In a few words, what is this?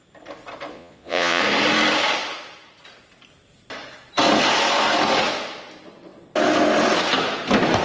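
power saw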